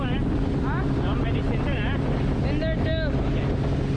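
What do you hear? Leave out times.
Motorboat engine running under way, with water rushing along the hull and wind buffeting the microphone.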